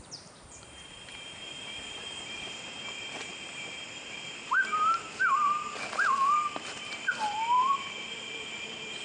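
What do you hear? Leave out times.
Tropical rainforest ambience.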